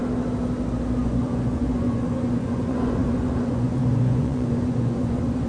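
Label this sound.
breathing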